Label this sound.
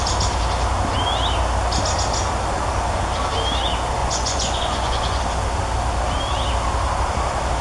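bird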